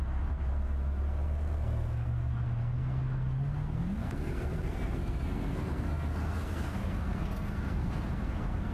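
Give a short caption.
Car engine and tyre noise at highway speed, heard from inside a moving car's cabin as a steady low drone.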